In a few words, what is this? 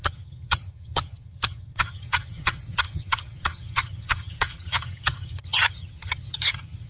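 mortar and pestle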